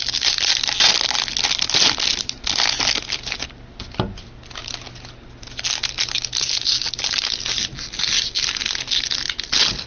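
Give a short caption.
Trading-card pack wrappers being torn open and crinkled. There are three long stretches of crackling rustle with sharp snaps in them, separated by short pauses.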